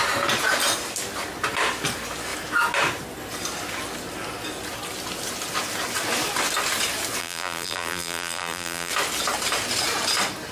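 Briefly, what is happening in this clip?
Wire whisk stirring a butter, brown sugar and corn syrup caramel in a stainless steel saucepan, rapid metallic clicks and scrapes against the pan as the mixture heats, not yet boiling.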